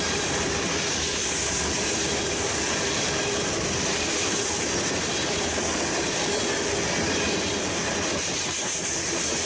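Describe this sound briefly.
Loaded crude-oil tank cars of a freight train rolling past: a steady noise of steel wheels on rail, with repeated clicks as wheelsets cross rail joints and a thin high squeal over the top.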